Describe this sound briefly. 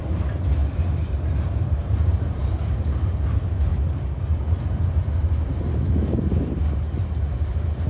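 Freight train wagons loaded with logs and shipping containers rolling across a concrete rail bridge.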